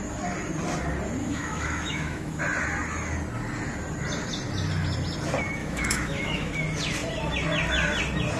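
Crows cawing and other birds chirping, with quick runs of short calls about four seconds in and again later. Under them is intermittent scratchy tearing as a beagle chews and rips the fibrous husk of a coconut.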